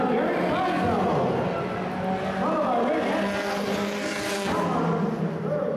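Roadrunner-class race car engines running hard past the fence, their pitch climbing and levelling off as the cars accelerate, with the loudest, noisiest pass about four seconds in.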